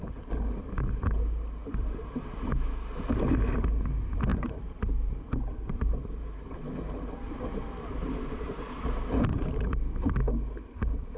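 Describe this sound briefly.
Whitewater rapids rushing as a canoe runs them, waves breaking and splashing against the hull, with wind buffeting the microphone.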